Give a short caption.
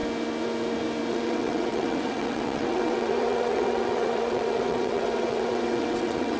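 Electric motor and propeller of a model airplane in flight, picked up by an onboard microphone, running steadily with wind rushing over the airframe.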